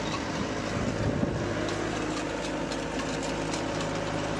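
A side-by-side UTV engine idling steadily.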